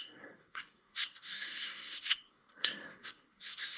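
Carbide-tipped boring cutter being stroked by hand across a flat EZE-Lap hone, a dry hissing scrape. There are two long strokes about a second each, with a few light clicks between them as the tool is set back on the lap.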